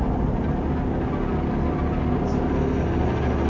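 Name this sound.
drone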